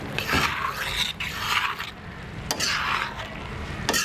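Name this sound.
stirring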